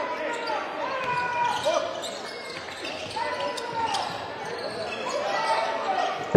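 A basketball bouncing on a hardwood court, with players' shouted calls echoing in a large hall. About six seconds in, a much louder wash of crowd or arena noise sets in.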